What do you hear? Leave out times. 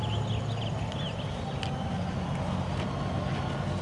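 A steady low hum of a running engine.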